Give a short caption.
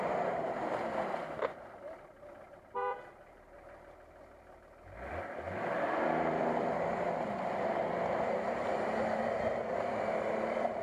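Nissan Patrol's engine revving hard in long bursts as the 4x4 churns through deep mud.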